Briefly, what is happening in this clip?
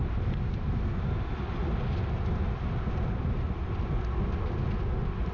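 Wind rushing over the microphone of a camera carried on a racing bicycle at speed: a loud, steady, deep rushing noise with no pauses.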